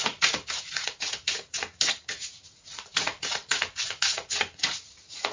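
A deck of tarot cards being shuffled by hand: a run of quick clicks, about four or five a second, uneven in strength.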